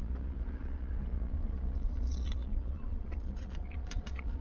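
A person biting into and chewing a barbecued pork rib, with scattered wet mouth clicks from about halfway through, over a steady low rumble.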